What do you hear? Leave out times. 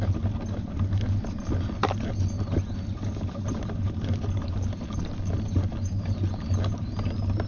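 Footsteps on a paved sidewalk while walking, over a steady low rumble.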